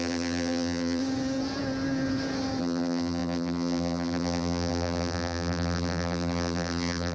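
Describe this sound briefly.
Vintage Arctic Cat El Tigre racing snowmobile's two-stroke engine running hard at a steady high pitch, easing slightly a few times, over a rush of wind and track noise.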